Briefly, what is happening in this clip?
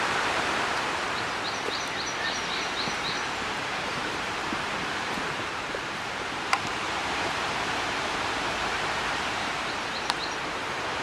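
Steady rush of a mountain stream.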